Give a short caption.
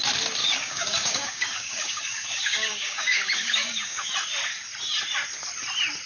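A dense, loud chorus of many broiler chickens squealing and peeping as they are caught and handled.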